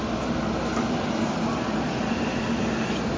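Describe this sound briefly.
JCB 3DX Super backhoe loader's diesel engine running steadily under load while the backhoe arm digs and lifts earth.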